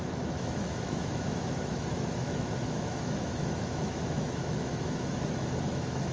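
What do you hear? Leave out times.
Mercedes-Benz city bus standing still with its engine idling, heard from inside the cabin: a steady low hum under an even hiss, with a faint steady whine.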